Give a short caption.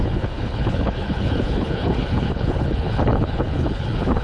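Steady, loud wind rush over the microphone of a camera on a moving bicycle.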